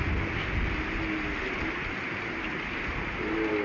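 Steady low outdoor background rumble, with faint low pitched tones in the first second or so and again near the end.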